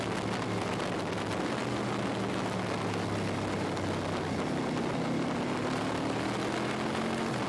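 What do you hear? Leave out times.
Can-Am Spyder three-wheeler's engine running at road speed under a heavy rush of wind over the microphone.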